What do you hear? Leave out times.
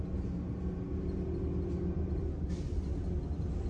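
Orion VII CNG transit bus under way, heard from inside the rear of the cabin: its Cummins Westport ISL G natural-gas engine and ZF six-speed automatic drivetrain running steadily.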